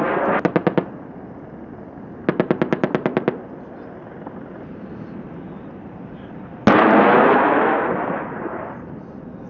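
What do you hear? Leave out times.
Weapons firing on a live-fire range.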